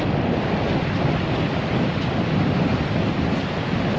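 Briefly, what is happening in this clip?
Wind buffeting the microphone over the wash of surf on the beach, a steady noise heaviest at the low end.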